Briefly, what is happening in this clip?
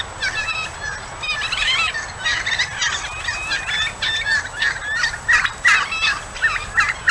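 A flock of wild turkeys calling.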